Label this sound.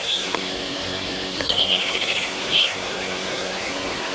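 chirping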